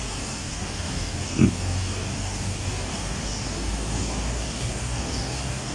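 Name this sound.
wild boar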